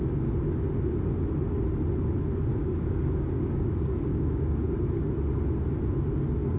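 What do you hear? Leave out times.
Airbus A220 cabin noise in flight: an even, unbroken low rumble of airflow and its Pratt & Whitney PW1500G geared turbofan engines, with a faint steady whine above it.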